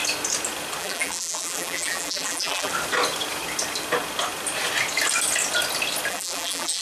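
Stabilising resin (Cactus Juice) dripping off a soaked pine cone back into a metal pot: faint, irregular drips and small ticks as the excess drains off.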